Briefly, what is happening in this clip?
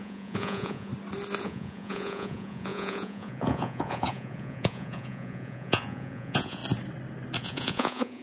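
Stick arc welding on steel.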